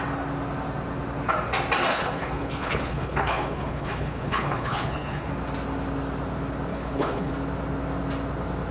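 Car ferry's engines and onboard machinery droning steadily at the berth, with a faint hum over it. Short knocks and metal clatters come and go, the busiest between about one and a half and three and a half seconds in.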